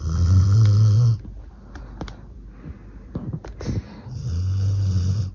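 Elderly border collie snoring in deep sleep: two loud snores, each about a second long, one at the start and one about four and a half seconds in, with quieter breathing between them.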